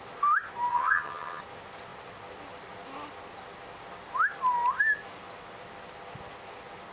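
Someone whistling close by: a short phrase of a quick upward glide, a low held note, then another upward glide, whistled twice about four seconds apart.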